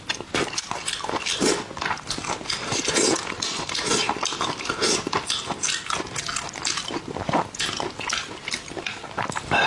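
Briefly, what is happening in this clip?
Close-miked mouth sounds of eating saucy braised fish: rapid wet chewing, lip smacks and slurps, with an occasional click of chopsticks.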